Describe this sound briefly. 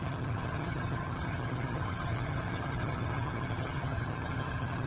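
Sonalika DI 750 DLX tractor's diesel engine running steadily, heard from the driver's seat while the tractor works a rotary tiller. There is a constant low hum under an even mechanical din, with no change in level.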